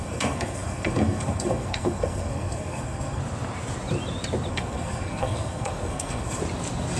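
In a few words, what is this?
metal clanking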